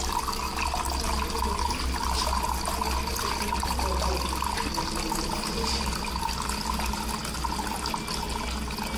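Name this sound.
fountain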